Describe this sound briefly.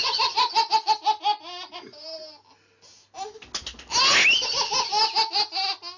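Baby laughing hard in long runs of belly laughs and squeals. Between the laughs an adult claps his hands, the sharp claps that set the baby off.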